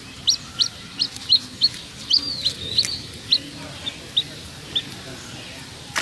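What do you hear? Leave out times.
Newly hatched chick peeping: rapid runs of short, high peeps with brief pauses between them.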